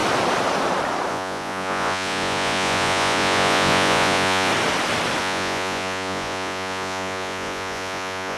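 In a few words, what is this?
ocean waves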